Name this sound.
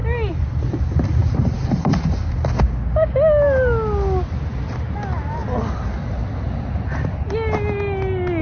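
child voice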